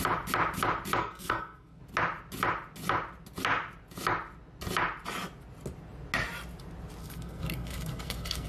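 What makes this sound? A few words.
knife chopping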